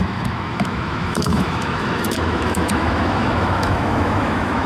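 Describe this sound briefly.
Fuel pumping through a gas-pump nozzle into a car's filler neck, a steady hiss.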